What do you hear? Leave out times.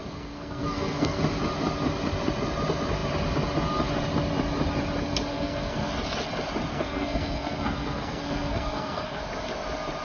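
Liebherr 746 crawler dozer working.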